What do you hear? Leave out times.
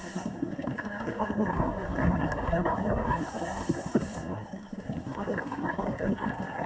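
Scuba diver breathing through a regulator underwater.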